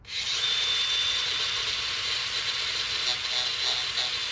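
A power tool running steadily at speed: a loud high hiss with a thin whine in it. It starts abruptly a moment in and runs without a break.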